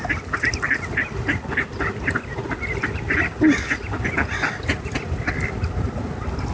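A flock of mallard ducks quacking in many short, irregular calls.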